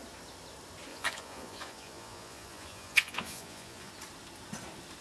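A pot of soup simmering over a fire, a steady low hiss broken by a few sharp pops and crackles, the loudest about halfway through.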